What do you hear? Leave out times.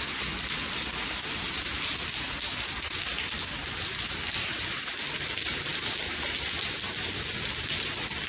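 Heavy rain falling steadily, with many separate close drop impacts ticking through the steady hiss.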